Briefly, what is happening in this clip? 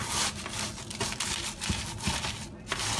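A knife sawing through a baked scaccia's crust in a series of scraping strokes, with a few sharp clicks from the blade in between.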